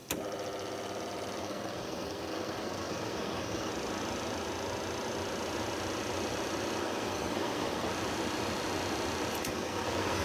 Sound effects > Objects / House appliances
Cooktop fan being turned on at 3 different speeds. Recorded with my phone.